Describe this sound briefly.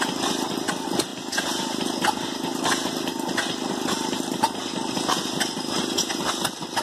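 Small antique stationary gas engines running, their exhausts firing in sharp, irregular pops.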